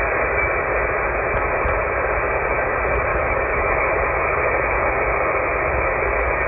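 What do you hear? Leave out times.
AM radio reception of a taxi cab dispatcher on 26.765 MHz through a web SDR receiver.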